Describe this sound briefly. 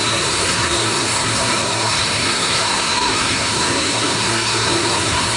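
Flatbed cutting plotter for corrugated board running.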